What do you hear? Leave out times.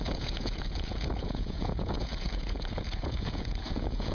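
Mountain bike rolling fast over a dirt woodland trail, heard through a camera clamped to the seatpost: a continuous rumble of knobbly tyres on dirt with constant small rattles and knocks as bumps jolt through the frame.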